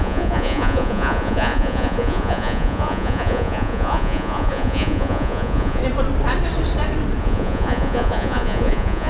cologne, altstadt, muehlengasse, vor brauhaus peters
abendliche führung für touristen vor dem brauhaus peters - zur geschichte des adventskranzes
soundmap nrw - weihnachts special - der ganz normale wahnsinn
social ambiences/ listen to the people - in & outdoor nearfield recordings